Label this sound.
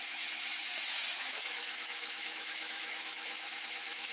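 machine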